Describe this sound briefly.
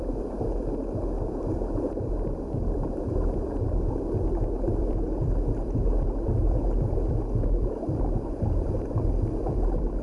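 Steady, dull rush of water heard underwater, with a low rumble beneath it.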